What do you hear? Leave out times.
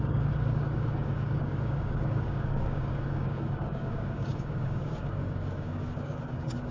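A vehicle's engine droning steadily at low road speed, heard from inside the cab.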